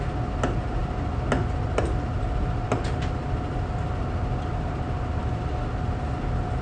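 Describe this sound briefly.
Room tone: a steady hum and low rumble.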